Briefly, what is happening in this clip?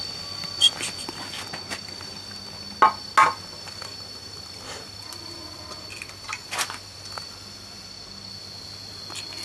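An egg cracked against the rim of a dry frying pan.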